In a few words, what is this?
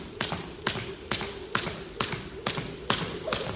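jump rope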